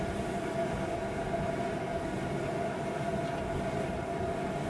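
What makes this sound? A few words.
ratchet wrench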